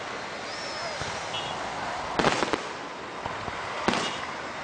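Aerial fireworks shells bursting overhead: a cluster of sharp bangs and crackles about two and a half seconds in, and another about four seconds in.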